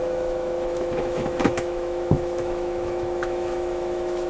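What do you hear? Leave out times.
Small electric water pump running with a steady hum, pushing water up a hose toward a tank about 3.5 m above; no water has reached the tank yet.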